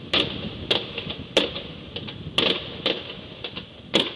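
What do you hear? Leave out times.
Distant fireworks going off.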